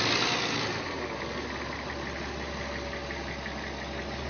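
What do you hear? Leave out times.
Old diesel forklift engine running steadily.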